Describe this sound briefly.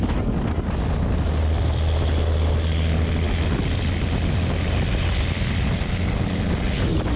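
Cabover Peterbilt 362's diesel engine droning steadily through its straight exhaust stacks at highway cruising speed, with wind rushing over the microphone.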